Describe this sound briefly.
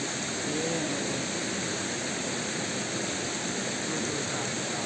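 Steady rush of flowing stream water, even and unbroken.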